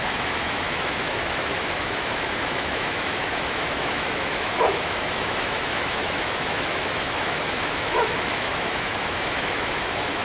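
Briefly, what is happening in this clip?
Steady rushing of water, with a dog barking now and then over it.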